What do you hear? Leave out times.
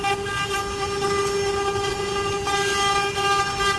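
Multi-spindle CNC wood carving router running, its spindle motors giving a steady whine while the bits carve relief designs into wooden panels, with irregular scratchy cutting noise over it.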